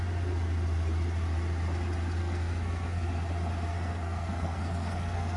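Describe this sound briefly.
Heavy diesel engine of earthmoving machinery running steadily with a deep hum.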